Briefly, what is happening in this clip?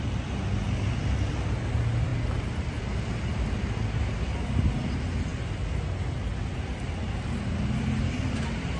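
Street traffic: motor vehicle engines running close by, a steady low rumble with road noise.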